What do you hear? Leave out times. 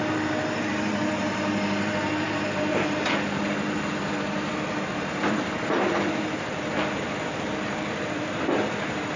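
Binderberger Gigant 40 firewood splitter running with a steady hum.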